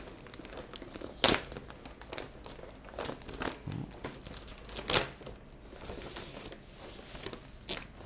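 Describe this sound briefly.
A plastic courier mailer bag crinkling and tearing as it is opened by hand. There are irregular crackles.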